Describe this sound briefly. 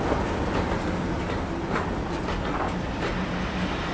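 English Electric Class 37 diesel locomotive approaching and passing at low speed.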